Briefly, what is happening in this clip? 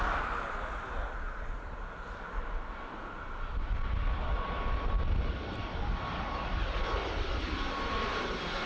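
Airbus A220 twin-jet airliner taking off and climbing overhead at full thrust. A steady engine roar with a deep rumble and a fan whine that slowly falls in pitch as the jet passes over.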